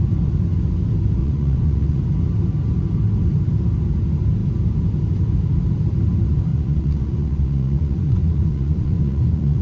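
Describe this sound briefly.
Boeing 777-300ER cabin noise on final approach, heard beside the wing: a steady low rumble of the GE90-115B engines and airflow over the extended flaps.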